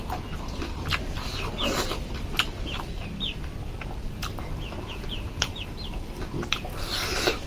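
Chickens clucking, with many short high chirps. Soft clicks and smacks come from someone eating rice by hand, and there is a brief rustle about six and a half seconds in.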